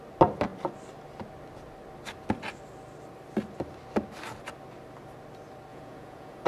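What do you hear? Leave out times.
Irregular light taps, clicks and scrapes of small objects, a small cardboard box and a short stick, being set down, slid along a tabletop and knocked against a cardboard wall by hand, some taps sharper and louder than others.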